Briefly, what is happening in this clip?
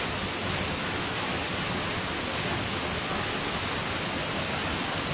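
Steady, even rush of a tall free-falling waterfall, a single column of water dropping about 54 m, heard from under the rock overhang behind it.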